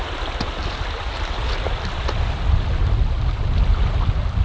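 River water rushing, with wind rumbling on the microphone.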